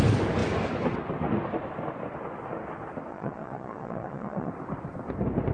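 Thunderstorm: a loud thunderclap breaks in suddenly and fades over a second or two into rolling thunder over steady rain.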